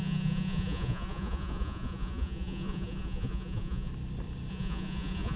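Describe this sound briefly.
Motorcycle engine running steadily while riding on a gravel road, with tyre noise.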